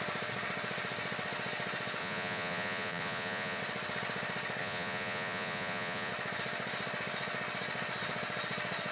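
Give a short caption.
Small petrol engine driving a floating fish-feed pellet extruder, running steadily.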